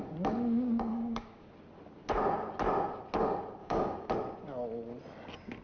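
A hammer driving a nail into wood: a few light taps, then five hard blows about half a second apart, ending with the nail bent. A man's voice hums early on and makes a short sound near the end.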